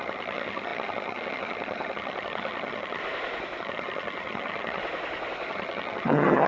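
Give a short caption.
Steady, even noise of a helicopter in flight, with no distinct beat.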